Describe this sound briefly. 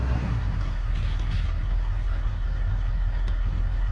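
Jeep Cherokee XJ engine running while the Jeep is moved at low speed, its note rising and falling a few times, with a few sharp knocks.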